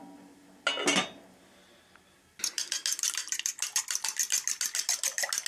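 A pan lid clanks on the cast iron pan and rings as it fades, with a second short clank about half a second in. From about two seconds in, a fork beats eggs in a ceramic bowl: fast, even ticks against the bowl.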